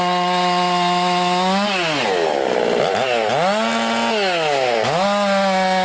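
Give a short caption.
Modified Husqvarna 390XP chainsaw (pop-up piston, advanced ignition timing, unlimited coil, modded muffler, unported cylinder) running flat out while cutting through a large log.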